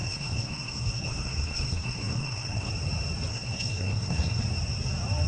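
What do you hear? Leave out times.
A steady, high-pitched insect drone throughout.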